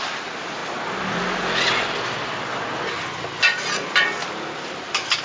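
Shallot bread deep-frying in a wok of hot oil, a steady sizzle that swells a second or two in, with a low hum underneath at the same time. A few sharp clicks come from about three and a half seconds in.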